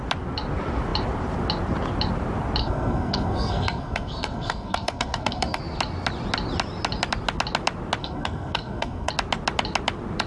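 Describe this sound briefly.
Pair of drumsticks striking a drum practice pad in a steady, even stream of strokes.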